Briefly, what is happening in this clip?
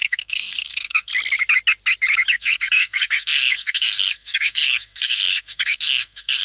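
Swiftlet calling sound, the lure call played to draw swiftlets into a swiftlet house: dense, rapid, high twittering chirps.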